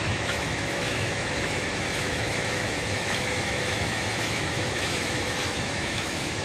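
A steady, even outdoor hiss at a constant level, with a faint steady hum and a few soft clicks.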